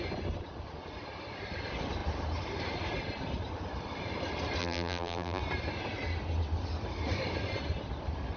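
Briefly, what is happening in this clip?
Freight train wagons rolling past at speed: a steady rumble with wheels clattering over the rail joints in a repeating rhythm.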